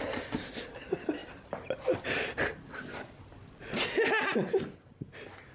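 Mazda 13B rotary engine housings handled and set in place, giving a few short metal knocks and clinks, with a brief wordless vocal sound about four seconds in.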